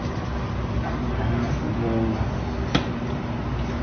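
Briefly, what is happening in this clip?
Scattered light clicks and taps from handling seasoning containers and tuna steaks on a kitchen counter, over a steady low hum.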